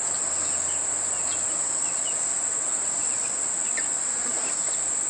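Insects, most likely crickets or cicadas, making one steady high-pitched drone. A second, slightly lower pulsing insect sound joins in near the end.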